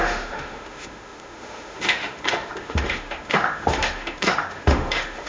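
Irregular knocks and clanks of hands-on work on the pickup's front frame and engine hoist: one loud knock at the very start, then a string of about eight sharper knocks and taps from about one and a half seconds in.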